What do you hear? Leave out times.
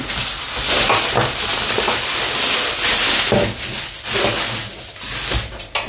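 Plastic wrapping bag crinkling and rustling as it is pulled off a boxed sandwich maker.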